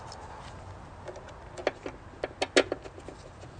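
Metal wiper motor and linkage assembly being set into the windshield cowl: a scattering of sharp clicks and clunks, most between about one and a half and two and a half seconds in.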